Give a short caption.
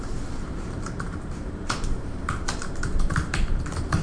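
Typing on a computer keyboard.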